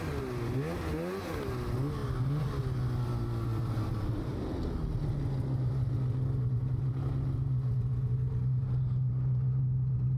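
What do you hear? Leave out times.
A mountain snowmobile's two-stroke engine idles.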